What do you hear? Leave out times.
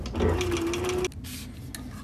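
Sewing machine stitching a leather zipper cover onto a zipper.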